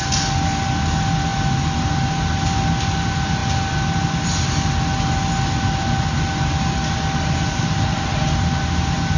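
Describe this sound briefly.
Steady low mechanical hum of kitchen machinery with a thin, even whine over it, broken a few times by short clatters of pans or utensils.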